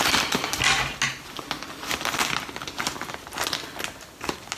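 Plastic mailer bag crinkling and rustling as it is handled and cut open with scissors, in irregular crackles, the loudest about a second in and sparser after that.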